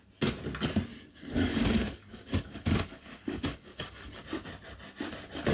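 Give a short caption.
Taped cardboard box being opened by hand: cardboard flaps and tape pulled and rubbing, in uneven scrapes.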